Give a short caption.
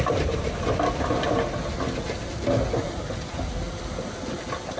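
Heavy diesel earthmoving machinery running, with scattered knocks and clanks.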